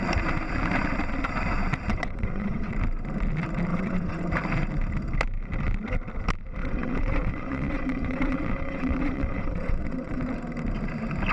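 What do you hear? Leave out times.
Mountain bike tyre rolling on pavement, heard close up from a frame-mounted camera. Its hum slowly rises and falls in pitch with speed, mixed with frequent clicks and knocks from the chain and frame.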